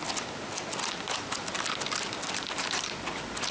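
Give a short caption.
Pages of a new paperback book being flipped through by thumb: a quiet, continuous run of soft paper flicks and rustles.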